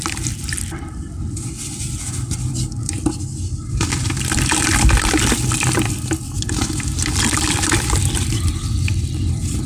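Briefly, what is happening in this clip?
Hands crumbling dry grey dirt blocks over a bucket of water: crunching and crackling as the blocks break, and pieces dropping and splashing into the water, in irregular bursts.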